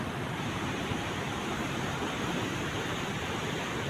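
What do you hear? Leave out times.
Fast-flowing, silt-laden river floodwater rushing past in a steady, loud rush.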